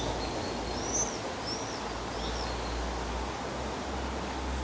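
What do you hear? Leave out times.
Outdoor ambience.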